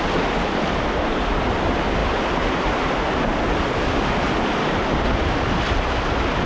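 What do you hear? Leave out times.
Whitewater river rapids rushing around a kayak.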